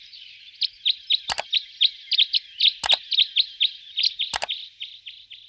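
Two-barred crossbill calling: a fast, steady series of short high chirps, about four a second, with a sharp click about every second and a half.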